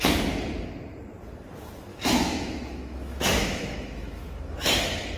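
A karateka's four sharp, forceful exhalations as kata techniques are struck, about a quarter second, two and a quarter, three and a half and five seconds in, each short hiss trailing off with a little echo.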